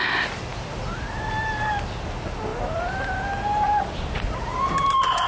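Hens giving soft, drawn-out whining calls that glide up and then down in pitch, several in a row, the last one near the end louder.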